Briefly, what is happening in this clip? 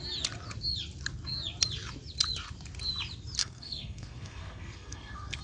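Chickens peeping.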